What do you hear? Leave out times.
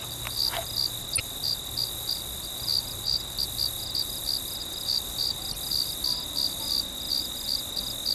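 Night insect chorus: a continuous high-pitched trill with a regular pulsed chirping over it, typical of crickets.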